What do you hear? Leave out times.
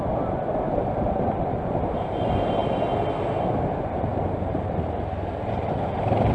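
Kawasaki Versys motorcycle under way in traffic.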